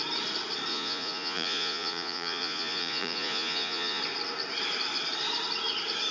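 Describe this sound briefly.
Forest ambience: a steady, high insect trill that pulses rapidly and evenly, with scattered short bird calls below it.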